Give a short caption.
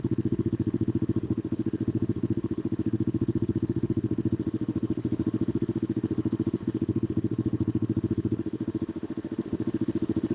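New Holland 8060 combine harvester running steadily: a constant, deep engine drone that stays even throughout.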